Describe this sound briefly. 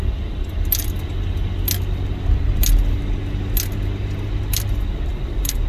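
Inside a car's cabin: engine and tyre rumble on a wet road.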